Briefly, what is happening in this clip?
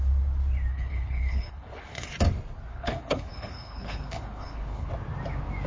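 Irregular clicks, knocks and clatter as a Subaru fuel pump assembly's metal mounting plate and its fittings are handled and worked down into the fuel tank opening and its rubber gasket.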